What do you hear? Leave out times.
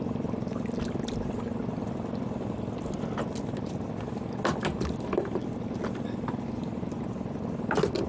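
Water sloshing and trickling around a small wooden boat over a steady low engine hum.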